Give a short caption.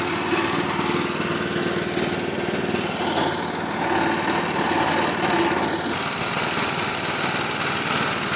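Small petrol engine of a Wagner HC960 hydraulic airless paint sprayer running steadily.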